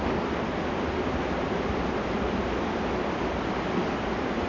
太麻里鄉金崙溪, Taitung County - stream sound
stream sound, On the river bank, Bird call
Zoom H2n MS+XY
Taimali Township, 金崙林道, 1 April, 16:38